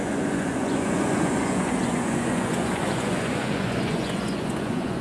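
2002 BMW E39 520i's 2.2-litre straight-six driving off, its low engine note fading out about halfway through, under a steady rush of wind on the microphone.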